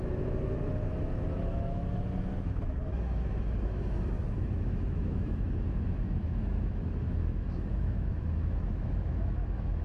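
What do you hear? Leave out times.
Sport motorcycle engine accelerating.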